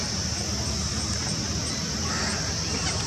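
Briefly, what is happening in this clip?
Small 4-channel electric RC helicopter (C186 Pro BO-105 scale model) in flight, its motor and rotors buzzing, against a steady high-pitched hiss.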